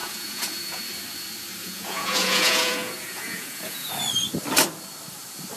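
Stopped steam locomotive giving off a faint steady hiss with a thin high tone, a louder burst of hiss about two seconds in, and a sharp click about four and a half seconds in.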